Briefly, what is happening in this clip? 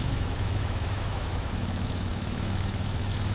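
Wind and road noise on a camera riding a moving bicycle, with the steady hum of motor traffic on the road.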